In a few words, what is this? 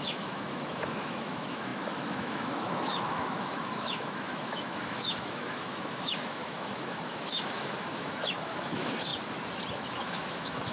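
chicks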